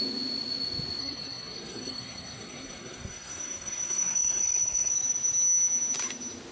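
ЭТ2М electric multiple unit approaching slowly with high, steady squealing from its steel wheels. The pitch steps up partway through, and the squeal stops with a sharp click near the end, over a low running rumble.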